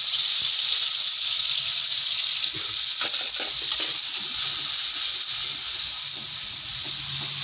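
Noodles frying in hot oil in a wok: a steady sizzling hiss that starts suddenly as they go into the pan, with a few scrapes of the metal spatula about two and a half to three and a half seconds in.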